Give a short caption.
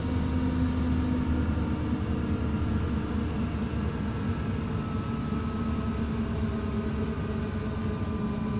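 Cabin noise inside a moving city public-transport vehicle: a steady low hum with a few steady tones over it and road noise.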